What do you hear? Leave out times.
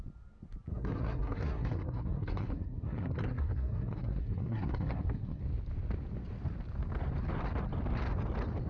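Wind buffeting the microphone of a camera at a moving car's side window, with the rumble of the car on a rough dirt road.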